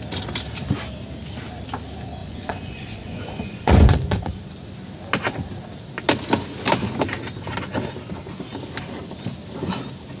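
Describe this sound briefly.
Scattered clicks, knocks and rustles of hands working under a car's dashboard among its plastic trim and wiring.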